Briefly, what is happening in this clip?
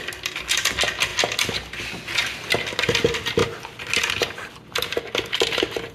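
A beagle eating from a plastic slow-feeder bowl.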